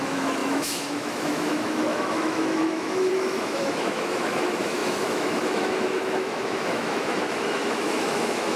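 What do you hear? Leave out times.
JNR 103-series electric commuter train accelerating, its motor whine rising in pitch, over steady running noise with a few short clanks from the wheels on rail joints.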